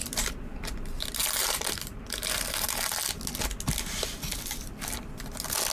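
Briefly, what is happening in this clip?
Plastic-foil wrappers of 2024 Bowman Jumbo baseball card packs crinkling and rustling in irregular bursts as the packs are handled, stacked and opened.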